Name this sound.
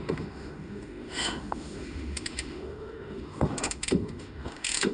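ratchet wrench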